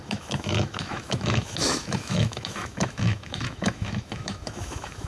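Footsteps and rustling, crackling leaves as a person moves through dense tomato plants. Sharp clicks and low thuds come about two to three a second, then ease off about four and a half seconds in.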